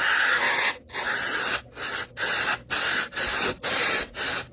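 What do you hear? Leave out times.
Airbrush spraying paint in many short hissing bursts, stopping and starting as the trigger is worked, while a base coat goes onto a model.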